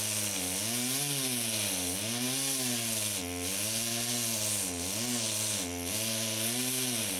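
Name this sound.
chainsaw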